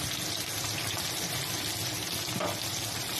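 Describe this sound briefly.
Sliced onions sizzling in hot oil in a kadhai.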